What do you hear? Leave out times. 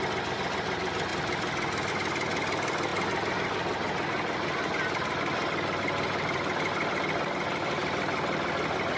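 An engine running steadily at idle.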